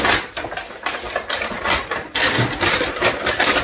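Paper grocery bag rustling and crinkling as it is handled, in quick irregular crackles, loudest near the end.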